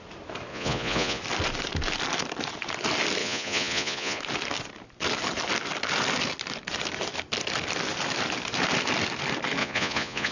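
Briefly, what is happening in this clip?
Plastic packaging crinkling and rustling as a camcorder is handled and unwrapped from its plastic bag.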